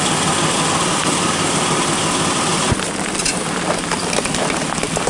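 Nissan Pathfinder's engine running at low revs as it crawls over rocks. About three seconds in the sound changes abruptly to a quieter, more distant engine with scattered small clicks.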